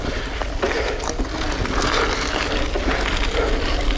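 Mountain bike rolling along a dirt singletrack trail: faint tyre noise with scattered small clicks and rattles from the bike.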